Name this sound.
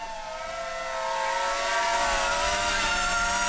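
drone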